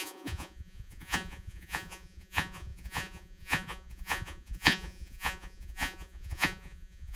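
Kitchen knife cutting radish into shreds on a chopping board: a steady run of strokes, a little under two a second, each one the blade striking the board. A faint low rumble runs underneath.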